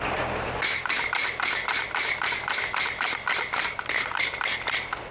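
Hand wire brush scrubbing a red-hot forged steel leaf hook against the anvil face, quick back-and-forth scraping strokes about four to five a second, starting about half a second in: a last brushing to clean the scale off the fresh forging.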